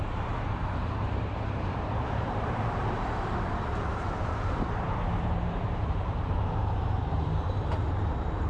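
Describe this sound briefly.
A heavy tow truck's engine running steadily with a low, even hum.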